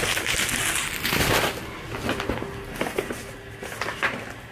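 Plastic bubble wrap crinkling as it is pulled and handled, with dense rustling for the first couple of seconds, then sparser crackles and a few sharp clicks.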